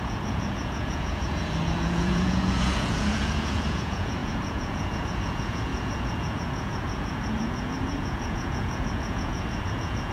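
Crickets chirping steadily in an even, high pulsing trill, with a vehicle passing about one and a half seconds in, its noise swelling and fading away within a couple of seconds.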